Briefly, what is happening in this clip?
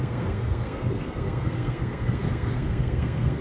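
A vehicle's engine running, a steady low rumble.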